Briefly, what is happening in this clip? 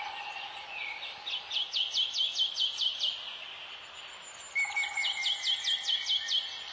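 Forest wildlife calling.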